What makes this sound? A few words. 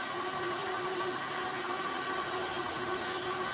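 hum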